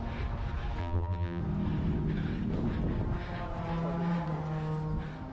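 Drum corps brass section playing long held chords, heard close up from among the baritones and trombones, with a heavy low rumble on the microphone underneath. The sound eases off a little near the end.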